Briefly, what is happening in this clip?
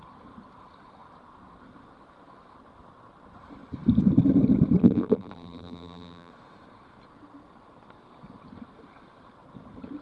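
Scuba divers' exhaled bubbles from their regulators, heard underwater.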